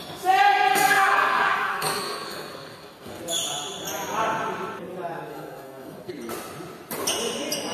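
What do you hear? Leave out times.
Badminton rally.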